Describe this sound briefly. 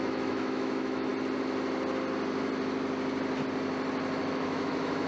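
Liebherr 924 wheeled excavator's diesel engine and hydraulics running steadily under load while it lifts a heavy wall panel.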